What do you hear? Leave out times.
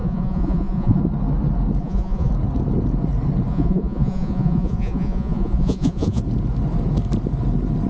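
Steady wind and road rumble from riding a bicycle, with the air rushing over the camera microphone.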